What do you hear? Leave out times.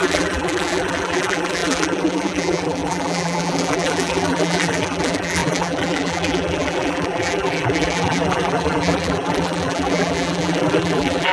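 Lionel O-gauge Santa Fe F3 diesel set pulling a lighted streamlined passenger train past on three-rail track: a steady rumble and clatter of wheels and motors on the rails.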